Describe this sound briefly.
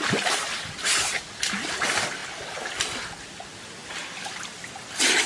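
Water splashing and churning as a person wades and works his hands through a shallow river.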